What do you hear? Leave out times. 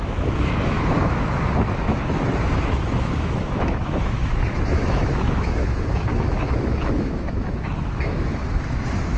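Wind buffeting the microphone of a camera carried by a skier going downhill at speed, over the steady hiss and scrape of skis on packed snow.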